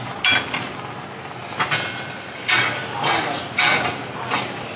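Sharp clinks and knocks of a stainless-steel slotted spoon and kitchen utensils being handled and set down, about six separate strikes, a couple ringing briefly. A faint steady sizzle of a pakora deep-frying in oil runs beneath.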